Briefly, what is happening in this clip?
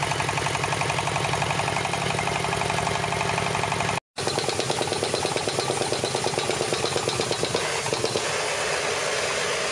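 Single-cylinder diesel engine of a hydraulic guardrail-post drilling machine running with a steady fast knock.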